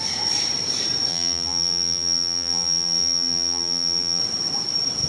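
Insects droning in the trees: one steady, high-pitched tone that holds without a break.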